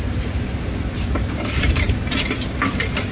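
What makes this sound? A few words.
clatter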